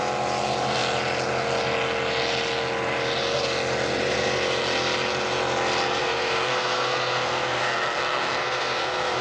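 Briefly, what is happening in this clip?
Engines of two racing boats running hard.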